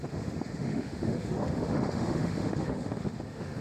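Engine of a 120 cc Yak 54 radio-controlled aerobatic model plane running steadily in flight, with wind buffeting the microphone.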